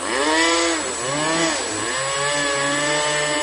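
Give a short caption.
Radio-controlled airboat's motor and air propeller running on the water.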